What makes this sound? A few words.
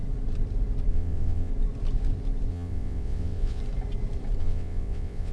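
vehicle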